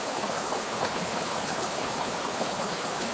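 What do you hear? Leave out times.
Heavy rain falling steadily on a paved parking lot.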